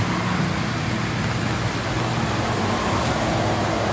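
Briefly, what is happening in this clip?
Background road traffic.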